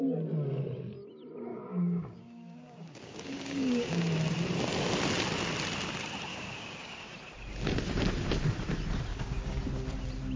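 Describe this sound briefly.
Lion roaring in a full bout: two long roars.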